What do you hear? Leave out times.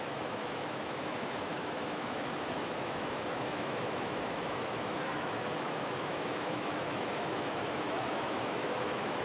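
Steady, loud rushing noise of industrial machinery and air handling in a printing pressroom, even with no beat or clatter, under a faint low hum.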